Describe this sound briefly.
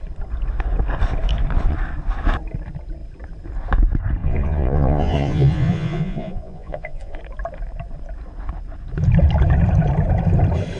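Scuba diver breathing through a regulator underwater.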